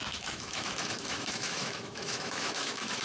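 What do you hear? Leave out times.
Plastic courier mailer bag crinkling irregularly as it is handled and pulled open by hand.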